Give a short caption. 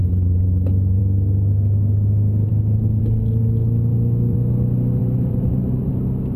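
Audi S3's turbocharged four-cylinder engine heard from inside the cabin, pulling through the revs on a winding road. The engine note climbs.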